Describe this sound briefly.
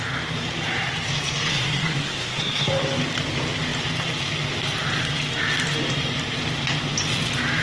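Coriander-leaf and gram-flour batter fritters frying in hot oil in a steel kadai: a steady sizzle with scattered sharp pops and crackles.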